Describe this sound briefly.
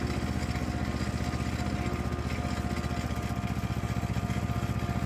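Ursus C-330M tractor's two-cylinder diesel engine running.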